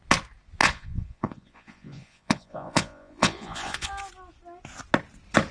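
A hatchet being batoned into a thick log to split it: sharp knocks of the striking stick on the hatchet's back, about eight in uneven groups of two or three.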